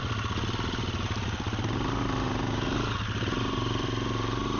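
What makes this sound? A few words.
dirt bike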